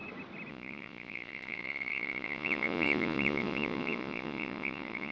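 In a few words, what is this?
waves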